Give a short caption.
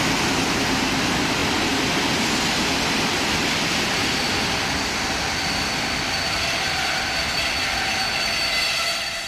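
Electric-locomotive-hauled passenger train rolling past along the platform.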